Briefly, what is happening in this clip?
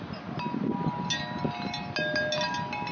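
Metal tube wind chime ringing as it sways: the clapper strikes the tubes at irregular moments and their clear notes ring on and overlap.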